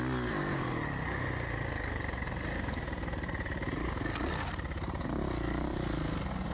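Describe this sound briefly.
Suzuki motocross bike engine being ridden hard, revving up and dropping back over and over as the throttle opens and closes.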